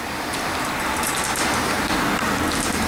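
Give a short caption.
Two puppies eating dry kibble from a stainless steel bowl: irregular clicks and crunches of kibble against the metal and between teeth.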